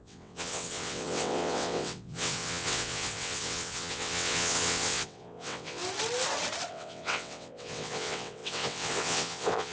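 Crinkly rustling of a plastic delivery bag while plastic takeout containers are lifted out and set down on a table. The rustling breaks off briefly about halfway through, and a sharper knock comes near the end.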